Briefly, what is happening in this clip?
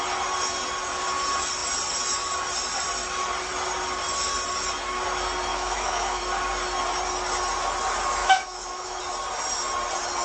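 Hand-held electric angle grinder with a red abrasive disc running steadily against a concrete floor, scouring off old carpet-glue residue.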